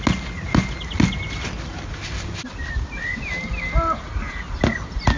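Four sharp knocks about half a second apart, then two more near the end, with small birds chirping in between.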